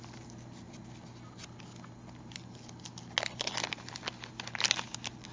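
Small clear plastic zip-top jewelry bag crinkling and crackling as fingers work it open, with a run of louder crackles about three and a half to five seconds in.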